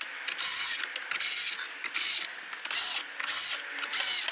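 Cordless screwdriver driving the 7 mm screws that hold the head unit's brackets, in a string of short, high whirring bursts.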